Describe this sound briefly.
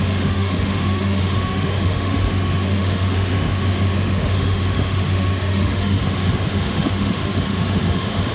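Motorboat engine running steadily at towing speed, with wind on the microphone.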